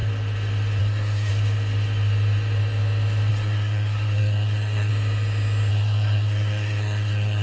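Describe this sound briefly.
A New Holland tractor's engine and the hydraulically driven flail head of a Shelbourne Reynolds arm-mounted hedge cutter run steadily while cutting ditch-bank grass.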